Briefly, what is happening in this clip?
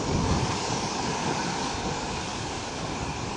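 Rough sea surf breaking and washing over the rocks below, a steady rushing with deep rumble, with wind buffeting the microphone.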